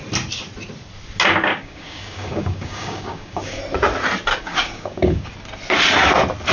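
A plastic scraper rubbing and scraping across a wooden chopping board as cut carrots are gathered up, in short irregular strokes with a sharp knock a little under one and a half seconds in; the scraping is densest near the end.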